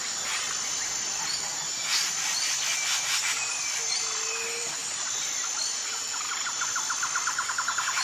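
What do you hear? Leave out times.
Forest ambience: a steady high-pitched insect drone runs throughout.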